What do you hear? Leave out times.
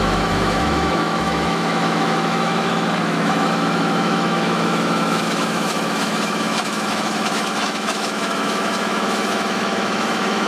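Kubota B2261 compact tractor's diesel engine running steadily while the front-mounted Peruzzo Scorpion 1400A flail mower spins, mulching dry leaves and twigs.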